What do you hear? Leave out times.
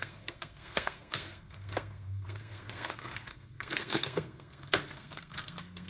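Protective plastic film being peeled and crinkled off a new computer, with sharp crackles and snaps.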